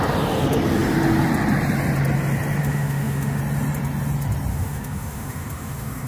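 A road vehicle passes close by, its noise peaking and falling in pitch as it goes past, then fading to a steady low hum.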